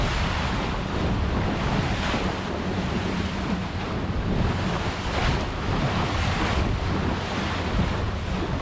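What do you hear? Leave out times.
Motorboat under way: a steady low engine hum under the rush of water and wind buffeting the microphone.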